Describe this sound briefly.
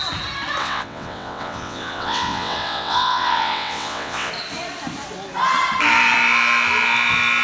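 A basketball bouncing on a hardwood gym floor amid voices that echo in the hall.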